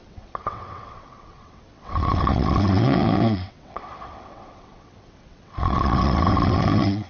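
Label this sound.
snoring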